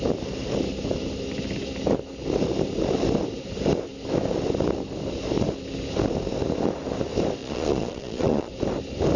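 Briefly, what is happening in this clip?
Sea-Doo personal watercraft's engine running under way, with water rushing past the hull and a constant rushing noise that flickers quickly in level.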